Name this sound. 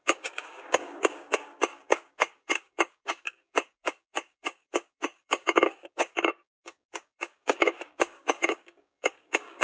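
blacksmith hammer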